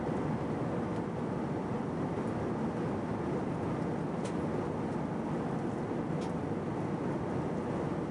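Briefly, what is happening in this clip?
Steady airliner cabin noise in cruise flight, the drone of the jet engines and rushing air heard from inside the fuselage.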